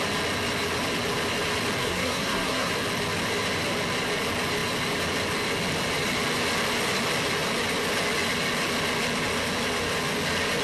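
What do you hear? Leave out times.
Train SHX 4033 running along the track, heard from on board: a loud, steady mix of engine drone and wheel-on-rail noise that does not let up.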